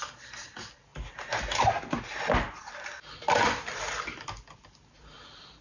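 Light clicks and taps from a small glass perfume bottle and its cardboard gift box being handled, with two sharper clicks about two and a half and three and a half seconds in.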